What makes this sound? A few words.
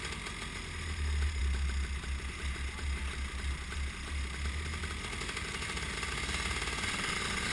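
go-kart engine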